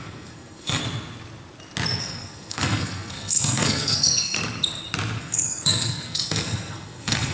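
A basketball bouncing on a hardwood gym floor, about once a second, each bounce echoing in the hall. Short high-pitched sneaker squeaks come through the middle and again near the end.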